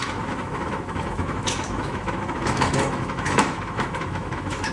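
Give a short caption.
Cashews dry-roasting in a frying pan, worked on the stove so that the nuts and pan give irregular clicks and knocks over a steady background hiss.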